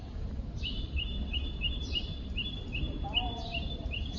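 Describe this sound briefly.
Small birds chirping and trilling.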